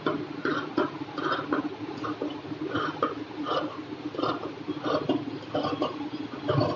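Large tailor's shears cutting through cotton fabric on a table in a run of snips, about two a second, over a faint steady hum.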